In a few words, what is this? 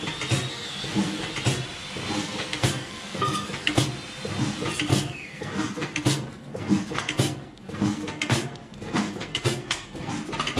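engine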